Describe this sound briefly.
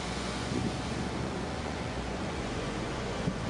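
Heavy storm surf breaking and washing over rocks below sea cliffs: a steady rush of churning water.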